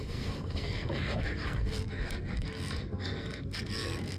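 Shimano Ocea Jigger 2000NRHG conventional jigging reel being cranked against a hooked fish, its handle and gears giving scraping, mechanical clicks, over a steady low rumble.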